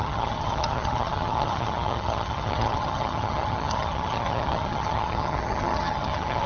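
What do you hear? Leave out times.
Road bike's tyres hissing over wet pavement while riding in the rain, a steady wash of spray and road noise with a thin steady tone under it.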